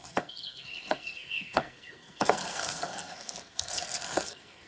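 Birds chirping, with a few sharp clicks. About two and a half seconds in comes roughly two seconds of dense crackling noise at the mouth of the reed-fired clay oven.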